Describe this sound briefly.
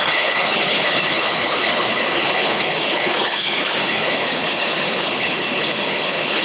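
Industrial paper interleaver and stacker running.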